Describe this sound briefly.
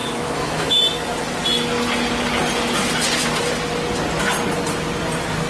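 Sumitomo SH210 hydraulic excavator's diesel engine running steadily under load as it swings and dumps a bucket of soil into a dump truck.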